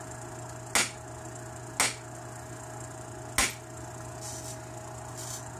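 Antler billet striking the edge of an obsidian preform four times, sharp clicking knocks spread over about four seconds, each knocking off a small flake to clean up the edge. Two faint brief hisses follow near the end.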